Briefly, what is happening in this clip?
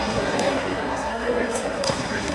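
Badminton rackets striking a shuttlecock in a rally: several sharp hits in an echoing sports hall.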